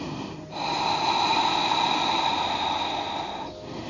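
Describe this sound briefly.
A woman breathing slowly and deeply, each breath an audible rush of air.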